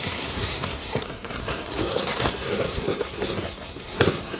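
Clear plastic packaging wrap crinkling and rustling as it is handled, with a few sharper crackles near the end.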